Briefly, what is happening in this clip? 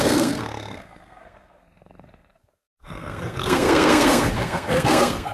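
Three roars of the MGM logo lion, the studio's trademark film-opening roar.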